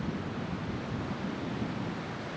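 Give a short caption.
Steady rush of wind and small wind-driven waves breaking on a beach, with no distinct events.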